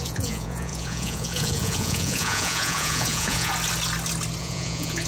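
Water being poured out of a plastic pet water fountain into a stainless steel sink, splashing loudest for a couple of seconds about halfway through, with a few light plastic knocks.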